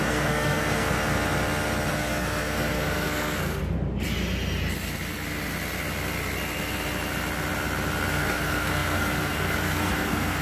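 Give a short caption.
Handheld electric paddle mixer running steadily at speed, stirring a mix in a plastic bucket, with an even motor whine.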